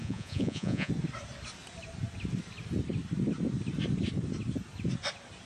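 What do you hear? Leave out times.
Animal sounds.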